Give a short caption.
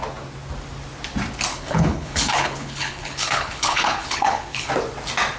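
Ice cubes clicking and crunching as they are handed out to and chewed by dogs.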